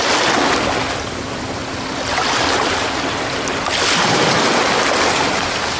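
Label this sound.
waves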